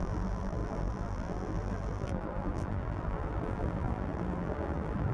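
Steady outdoor background noise: an even rumble and hiss with a low hum underneath, with a couple of faint clicks a little over two seconds in.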